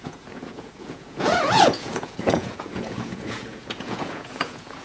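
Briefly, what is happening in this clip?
Zip of a long padded tripod bag being pulled open in several separate strokes.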